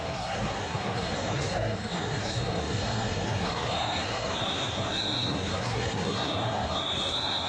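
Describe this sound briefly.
Echoing gym ambience during a volleyball match: a steady babble of voices and shouts, balls being struck and bouncing, and short high squeaks of sneakers on the hardwood floor.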